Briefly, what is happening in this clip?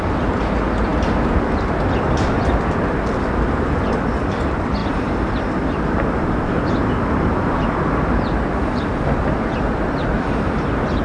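Small birds chirping in short, scattered calls over the steady sound of a SEPTA Silverliner IV electric commuter train approaching.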